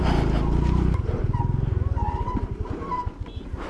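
A TVS Jupiter scooter's 110 cc single-cylinder engine running with the scooter stopped. About a second in it settles to a slow, pulsing idle that gets a little quieter.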